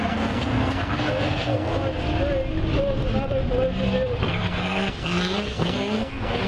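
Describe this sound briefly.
A pack of speedway saloon cars racing on a dirt oval, several engines revving up and down together as they go through the bend, loud and continuous.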